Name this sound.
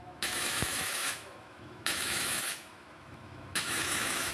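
MIG welder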